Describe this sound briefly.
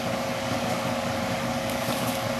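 Steady electric hum of a running household appliance motor with a constant whine.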